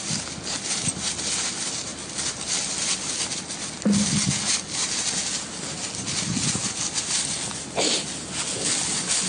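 Dry fallen leaves crackling and rustling under the paws of two small dogs as they scuffle and play, in many short irregular crunches. A brief low sound comes about three and a half seconds in.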